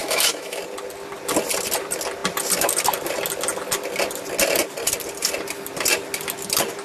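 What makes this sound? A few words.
electric screwdriver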